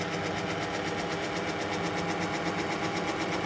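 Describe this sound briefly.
Thompson cylinder boring bar running under power in gear, its motor and gearing feeding the bar back up out of the cylinder bore: a steady mechanical whir with a fast, even beat.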